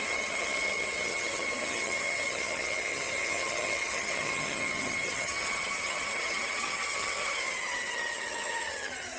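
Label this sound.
rotary polisher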